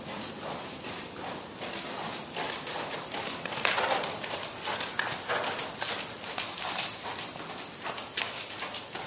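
Thoroughbred gelding's hooves beating a steady rhythm at the trot on the soft dirt footing of an indoor arena.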